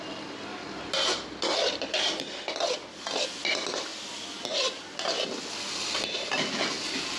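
Metal ladle scraping and knocking against a steel wok as a vegetable stir-fry is scooped out onto a plate: repeated scraping strokes from about a second in, with sharp metallic clinks between them.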